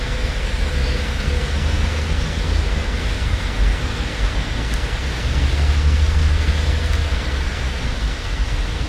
all the mornings of the ... - may 30 2013 thu